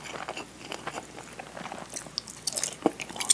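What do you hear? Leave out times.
Close-miked eating: chewing a nori-wrapped rice ball and a piece of rolled omelette. Irregular crunches, sharp clicks and wet mouth sounds throughout.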